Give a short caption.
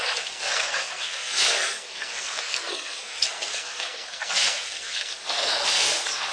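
Water splashing and dribbling as elephants stir and draw it up with their trunks, in a dense run of irregular small splashes.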